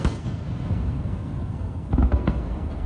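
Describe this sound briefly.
Aerial firework shells bursting overhead: about six sharp bangs at uneven intervals, over a steady low background din.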